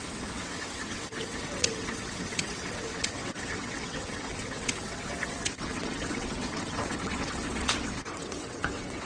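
Minced beef and vegetables sizzling in a frying pan as tomato sauce and chopped tomatoes are added and stirred in, a steady wet hiss. Several sharp taps of a knife and wooden spoon against the pan.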